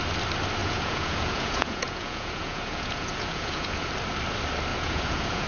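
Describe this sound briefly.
Steady rain falling on standing floodwater.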